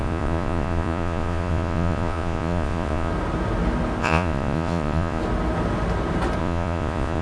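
Steady drone of shipboard machinery with several constant hum tones. There is one sharp click about halfway through, as lockout hardware is handled, and a fainter click a couple of seconds later.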